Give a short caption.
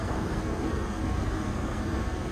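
Steady rumble and noise of a train running, with a low hum underneath.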